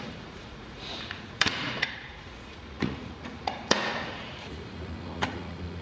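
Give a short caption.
Irregular knocks and thuds from handwork at a bread-making table, about seven over the stretch.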